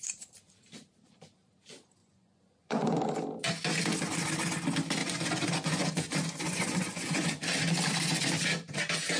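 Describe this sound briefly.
Small stiff brush scrubbing a grimy metal gun part in a wet steel tray, with light clinks of metal against the tray. A few faint clicks first.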